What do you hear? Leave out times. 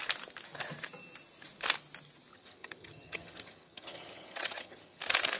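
A stickerless 3x3 plastic puzzle cube turned quickly by hand: rapid clusters of plastic clicks and scrapes as the layers snap round, with short pauses between runs of moves.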